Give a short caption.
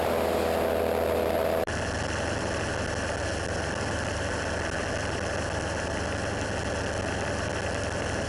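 Monarch gyroplane's engine running steadily, heard close up on board.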